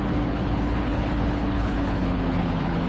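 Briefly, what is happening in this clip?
Powered parachute's engine running steadily in flight behind the pilot.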